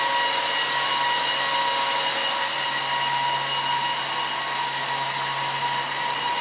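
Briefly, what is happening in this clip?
HP ProLiant ML350 G6 server's cooling fans running loud and steady while it boots through its power-on self-test.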